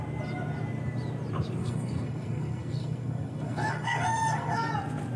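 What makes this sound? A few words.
rooster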